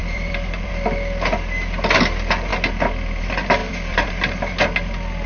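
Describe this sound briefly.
JCB 3DX backhoe loader's diesel engine running steadily under load while the bucket digs, with repeated sharp clanks and knocks from the bucket and its linkage working the soil.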